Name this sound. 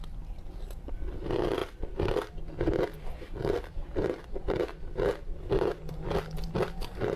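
chewing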